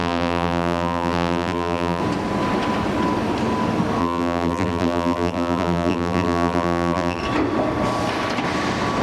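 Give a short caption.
Injection moulding machine running with a steady, loud mechanical noise and several held whining tones that come and go.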